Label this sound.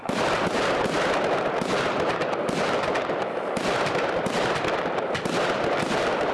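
fireworks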